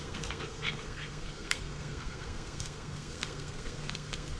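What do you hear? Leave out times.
A puppy tugging and worrying at a rope tug toy, its claws clicking and skittering irregularly on a tile floor, over a steady low hum.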